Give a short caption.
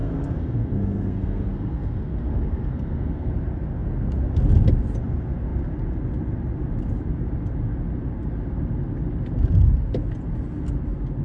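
Car driving on a road: steady engine and tyre rumble.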